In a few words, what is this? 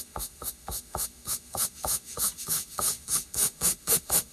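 pencil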